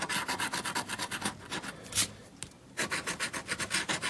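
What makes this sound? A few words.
scratch-off ticket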